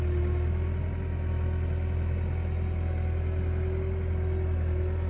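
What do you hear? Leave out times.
John Deere 317 skid steer's diesel engine running steadily as the machine drives across sand: a low engine drone with a steady higher whine over it.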